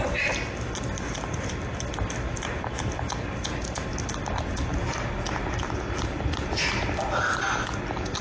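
Beaver kit chewing a banana slice: a steady run of small wet clicks and smacks as it bites and munches. A brief high-pitched whine sounds right at the start.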